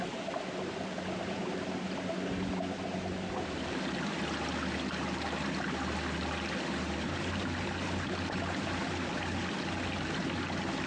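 Water running and trickling over stones, a steady stream sound, with a faint low hum coming in about two and a half seconds in.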